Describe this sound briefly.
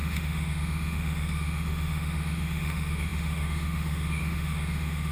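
Floatplane's piston engine and propeller running steadily, heard from inside the cockpit as the plane moves across the water.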